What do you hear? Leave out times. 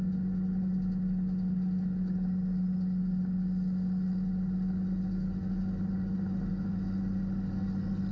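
Four-cylinder Econo4 race car engine heard from inside its stripped cockpit, running at a steady speed with an even drone.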